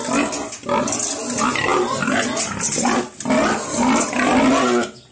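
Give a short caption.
A pregnant sow squealing loudly, almost without a break, excited as she waits for her feed.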